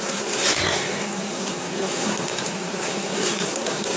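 Wild honeybees buzzing in a dense swarm around their open comb, a steady hum, with one short bump about half a second in.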